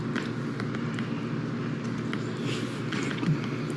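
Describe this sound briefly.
A person chewing a soft steamed bun.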